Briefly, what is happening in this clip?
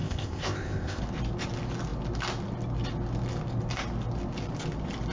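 Small clicks and light rustling as a pair of sunglasses is handled and unwrapped from its packaging, scattered irregularly, over a steady low hum.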